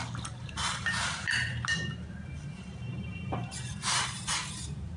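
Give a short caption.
Raagi flour and water mixture poured from a steel tumbler into a steel pot of hot water, with several sharp metal clinks of tumbler against pot.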